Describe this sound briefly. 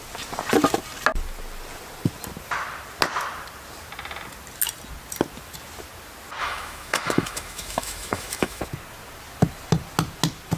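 Hand saw cutting through wooden boards in bursts of quick back-and-forth strokes.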